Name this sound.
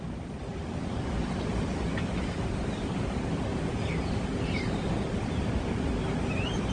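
ambient rumble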